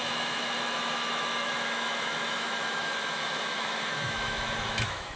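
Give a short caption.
Heat gun blowing steadily with a fan whine, shrinking heat-shrink tubing over the ferrite beads of a coax choke balun.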